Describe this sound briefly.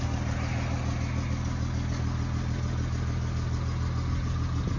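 1949 Chevrolet 3600 pickup's 216.5 inline-six Thriftmaster engine idling steadily.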